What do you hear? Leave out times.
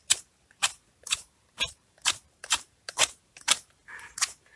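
Knife whittling a wooden stake.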